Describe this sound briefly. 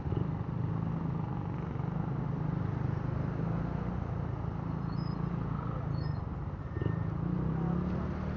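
Motor scooter engine running at low speed in traffic, its pitch rising and falling with the throttle.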